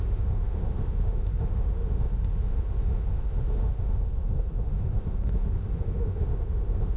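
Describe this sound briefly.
Wind rushing over a GoPro microphone on a racing bicycle at speed: a loud, steady low rumble with a steady hum above it and scattered faint ticks.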